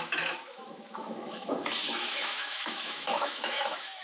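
Steel spoon stirring beef liver in a wet masala in a steel kadai: the spoon knocks and scrapes against the pan over a bubbling sizzle that grows louder about two seconds in.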